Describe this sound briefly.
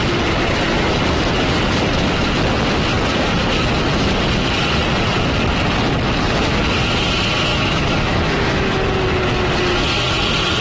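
A nitro-burning A/Fuel dragster making a pass, heard from a camera mounted on the car and loud throughout.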